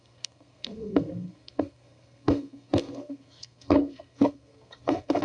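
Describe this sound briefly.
Plastic doll tapped and knocked against a tabletop as it is moved about by hand.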